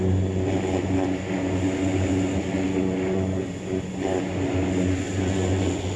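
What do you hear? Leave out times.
Pressure washer running steadily under a jet of water, its motor hum mixed with the hiss of the spray hitting the mower deck; the hiss swells and eases as the spray moves across the deck.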